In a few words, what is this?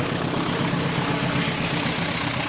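diesel locomotive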